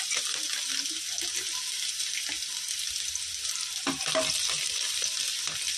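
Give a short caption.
Finely chopped garlic sizzling in hot oil with carom seeds in a pan while it is stirred: a steady high frying hiss.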